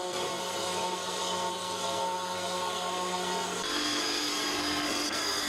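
Super Brown 350 cold saw running with a steady motor hum while steel seat stays are cut. About three and a half seconds in it gives way to a bench grinder with a wire wheel running with a steady whine.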